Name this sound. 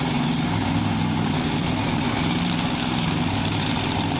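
dragster engine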